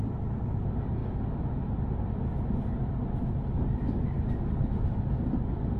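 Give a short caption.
Mercedes-Benz Citaro city bus driving, heard from inside: a steady low rumble of engine and road noise.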